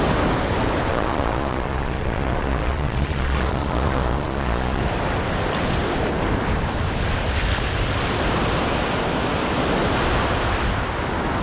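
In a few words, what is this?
ocean surf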